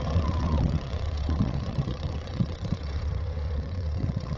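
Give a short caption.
Farmall Super MTA tractor's four-cylinder engine running steadily as the tractor drives slowly past, with a few short sharp thumps now and then.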